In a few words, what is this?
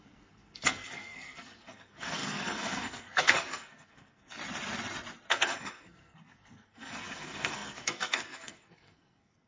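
sewing machine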